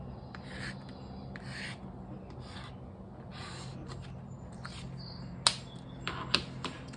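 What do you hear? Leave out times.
Fine marker pen drawing short dashes along the creases of a folded paper plate.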